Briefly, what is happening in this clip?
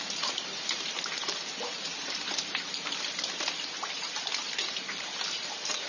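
Steady rain pattering on leaves, with many individual drops ticking sharply.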